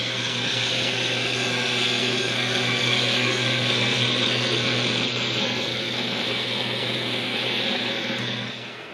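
Class 42 Warship diesel-hydraulic engine sound from a model locomotive's DCC sound decoder (Howes sound file) playing through an EM2 speaker, a steady engine drone with a low hum as the model runs under power. The sound drops a little in level about eight and a half seconds in.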